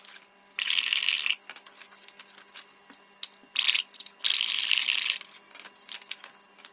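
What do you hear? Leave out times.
Blowing through a drinking straw into glasses of soapy, food-coloured water.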